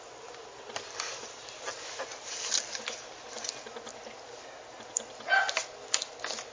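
Scottish terrier puppies squirming on a fleece blanket: soft rustling and small scratchy clicks, with a brief high squeak from a puppy about five seconds in.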